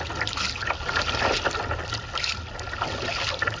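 Kayak paddle strokes: the blade dipping and splashing, with water trickling and lapping against the hull. A steady low rumble of wind on the microphone runs underneath.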